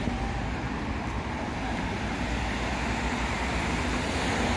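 City road traffic: a steady rush of passing vehicles with a low engine rumble, growing gradually louder. A single sharp click sounds just after the start.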